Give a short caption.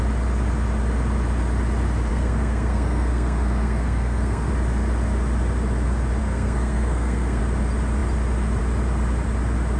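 Iveco Eurostar tractor unit's diesel engine running steadily while its tipper semi-trailer is raised to dump a load of grain, with the grain pouring out of the tipped body.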